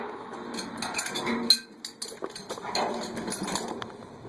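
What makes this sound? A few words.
knocks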